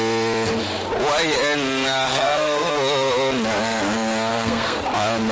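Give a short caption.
A man's voice chanting in long, melismatic phrases, held notes wavering up and down in pitch.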